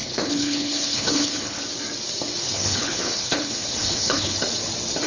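Minced garlic sizzling in hot oil in a metal wok, a steady hiss, stirred with a metal spoon that clicks against the pan a few times.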